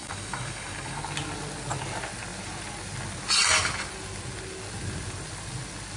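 Jalebi batter frying in hot oil in a pan, a faint steady sizzle. About three and a half seconds in comes one short, loud hiss, and there are a few light clicks near the end.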